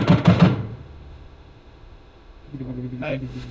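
Starter cranking the diesel engine of an early-1960s John Deere crawler loader on 24 volts, turning it over with an even beat of about five pulses a second that stops abruptly about a second in.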